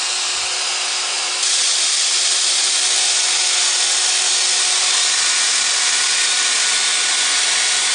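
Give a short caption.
Makita RP2303FC 2100 W plunge router's motor running at high speed with a steady whine.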